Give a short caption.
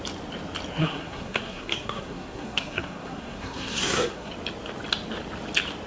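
Close-miked eating: a person chewing and biting food, with many short, sharp clicks as it breaks.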